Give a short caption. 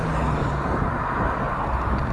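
Wind rushing over a handlebar-mounted camera's microphone on a moving road bike, with steady tyre and road noise and small rattles from the bike.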